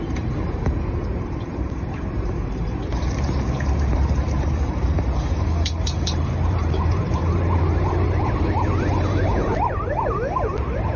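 Steady low rumble of a street stall's wok burner and traffic. About five and a half seconds in, a few sharp clinks of a steel ladle against an iron wok. From about six and a half to ten and a half seconds in, a fast wavering siren-like wail.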